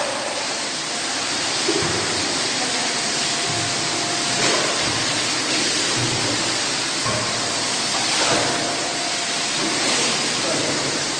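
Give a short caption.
Water running from a tap into a marble hammam basin, a steady hiss, with a few louder splashes as water is scooped and poured.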